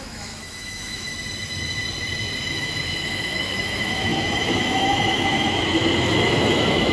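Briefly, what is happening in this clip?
Stockholm metro train pulling into an underground station and braking to a stop, with steady high whining tones over the rumble of the cars.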